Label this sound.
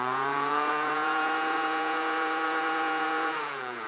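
string trimmer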